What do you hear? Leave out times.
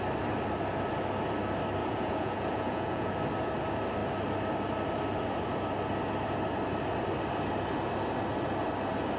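Aircraft engine noise heard from inside the cabin during low-level flight: a loud, steady drone with a constant hum, unchanging throughout.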